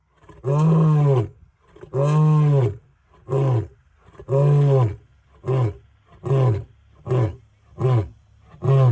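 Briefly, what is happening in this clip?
Male lion roaring.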